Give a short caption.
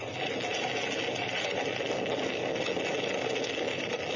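Loud, steady rushing noise of storm wind from field footage of a tornado, with a low rumble underneath.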